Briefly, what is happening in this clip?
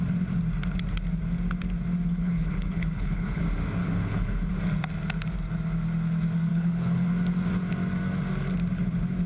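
Hobby stock race car engine running hard at racing speed, heard from a camera mounted on the car: a loud, steady drone that rises and falls slightly through the turns, with scattered sharp ticks and rattles.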